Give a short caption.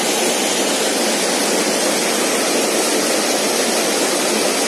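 Steady rush of a rocky forest stream and a small waterfall pouring into a pool.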